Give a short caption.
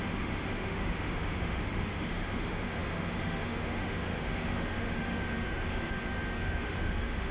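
Diesel engine of an 8x4 dump truck running steadily while its hydraulic hoist raises the tipper bed to unload dirt, with a faint steady whine over the engine.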